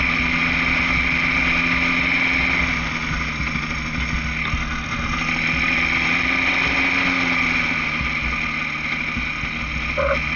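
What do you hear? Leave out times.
Weight-shift microlight trike's engine and pusher propeller running at low power while the trike rolls on grass.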